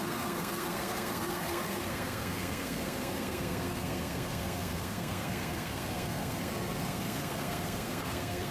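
Wood moulder running steadily, its cutter heads and feed rollers shaping a profile along an iroko board: an even machine drone with a faint steady whine.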